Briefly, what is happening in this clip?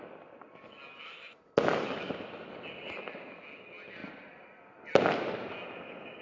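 Fireworks salute bursting.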